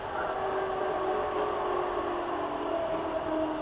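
Hamburg U-Bahn DT3-E subway train moving out of a station, heard from inside the car: the traction drive whines with a few steady tones that drift slowly lower, over the running noise of the train on the track.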